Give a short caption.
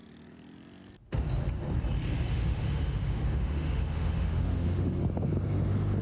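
A small engine idles quietly.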